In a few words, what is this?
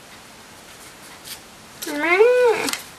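cat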